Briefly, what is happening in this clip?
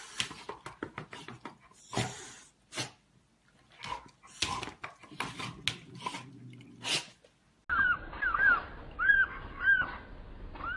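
A cat and a dog play-fighting: soft scuffles, knocks and snuffling breaths.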